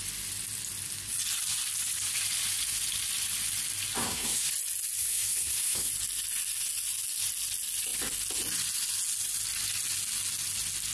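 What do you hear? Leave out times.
Hot oil sizzling in a frying pan as mashed-banana dumplings shallow-fry.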